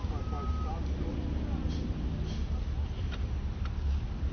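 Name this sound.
fire engine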